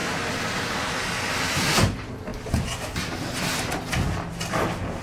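Cardboard box lid sliding off the box with a long scraping hiss that grows louder and stops sharply about two seconds in. Lighter rustles and knocks of the cardboard and foam packing being handled follow.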